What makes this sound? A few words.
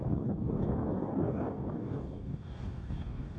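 wind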